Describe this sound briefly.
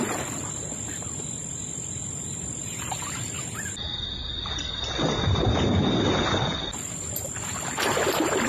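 A hooked toman (giant snakehead) thrashing and splashing at the water's surface several times during the fight, over a steady high-pitched drone of insects.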